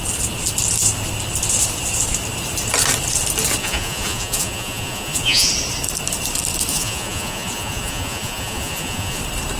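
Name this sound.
bird wings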